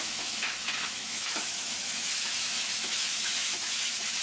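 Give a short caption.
Stir-fry vegetables sizzling steadily in a hot wok, with a spatula scraping and stirring through them and a few louder clatters.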